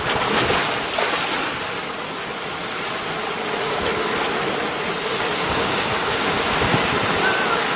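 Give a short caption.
Ocean surf: small waves breaking and washing up the shore.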